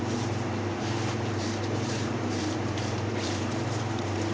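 A steady low mechanical hum, with soft swishes about twice a second from hands rubbing oil and seasoning over a raw pork loin on baking paper.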